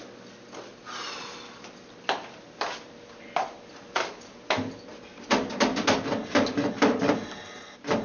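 Footsteps of flip-flops on a hard floor, then a quick run of clicks and knocks from a drinking fountain's push button being pressed over and over, with no sign of water flowing.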